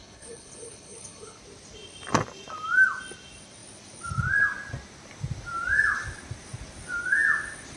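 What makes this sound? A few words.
bird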